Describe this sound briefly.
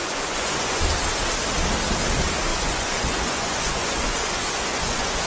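Heavy rain falling steadily, with rolls of thunder.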